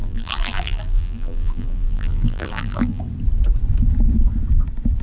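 Wind buffeting the microphone in a small rowboat on open water, gusting stronger from about three and a half seconds in. About half a second in there is a brief splash as a fish is let go over the side, with a few light knocks.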